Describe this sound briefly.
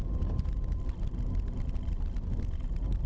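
Car driving along a dirt road, heard from inside the cabin: a steady low rumble of engine and tyres.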